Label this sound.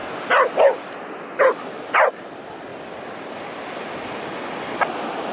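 yelps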